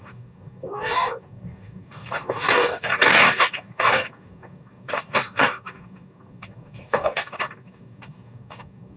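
A kitten meows once, about half a second in. Then comes a run of short, noisy bursts, loudest about three seconds in, and a few more scattered ones later, as the kittens play.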